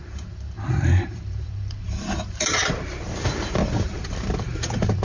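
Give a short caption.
Sharp clicks, taps and light rattles of a small screwdriver and plastic steering-column parts being handled.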